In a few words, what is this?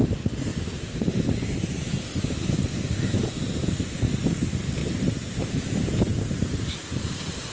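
wind, waves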